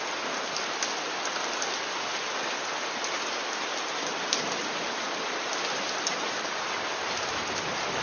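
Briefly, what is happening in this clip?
Gentle rain falling on a surface, a steady even hiss with scattered sharper drop ticks.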